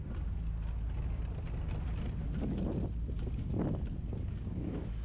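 Wind buffeting the microphone of a moving bicycle's camera over a steady low rumble of riding on cobblestones, with a few louder surges in the second half.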